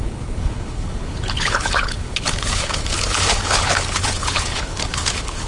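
Water splashing and trickling in a quick run of small splashes, starting about one and a half seconds in and lasting about four seconds.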